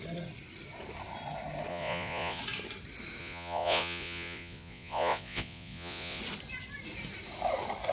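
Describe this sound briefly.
Goat being hand-milked from one teat into a steel pot.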